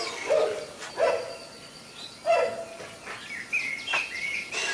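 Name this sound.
birds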